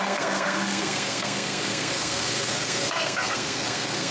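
Snow goose breasts frying in hot olive oil with onions and garlic in an aluminium skillet: a steady sizzle. A few light clicks of metal tongs on the pan come as the breasts are turned.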